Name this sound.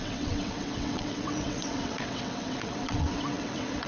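vehicle engine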